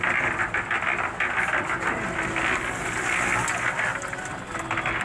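GEPCO mini concrete mixer running, its turning drum keeping up a steady dense clatter of the mix tumbling inside, easing off a little near the end.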